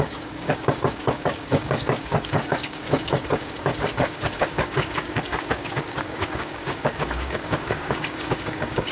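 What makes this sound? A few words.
knocking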